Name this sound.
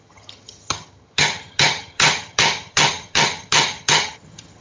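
hammer on anvil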